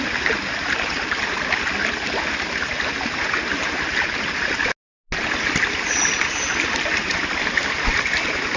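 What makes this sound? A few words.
stream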